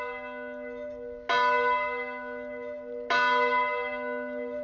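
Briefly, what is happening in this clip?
Swinging church bell of about 350 kg, cast in bronze in 2000 by Janusz Felczyński's foundry and tuned to B, starting up under its automated drive.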